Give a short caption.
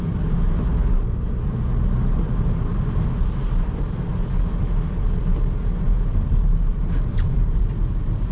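Steady driving noise of a 2020 Seat Ibiza 1.0 TSI, heard from inside the cabin: the small three-cylinder turbo petrol engine humming under a low rumble of road noise.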